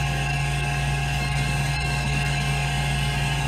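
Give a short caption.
Rodime RO252 10 MB MFM hard disk drive running: a steady whir and hum from its 3600 RPM spindle, with the band-driven stepper actuator moving the heads during a seek test.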